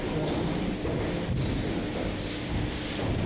Victoria and Albert Museum, South Kensington, London, United Kingdom - National Art Library, reading room
sounds in the reading room of National Art Library, London
London, UK, 20 October 2012